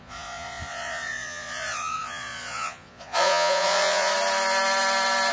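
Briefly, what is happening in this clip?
Battery-powered handheld strapping tool on a plastic bale strap. Its motor first whirs as it tensions the strap, the pitch sliding down as the strap tightens.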